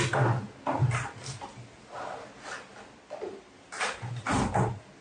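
Cardboard gimbal packaging being handled: the printed sleeve slid off the black inner case with a run of short scraping and rustling sounds, and a heavier thump about four seconds in.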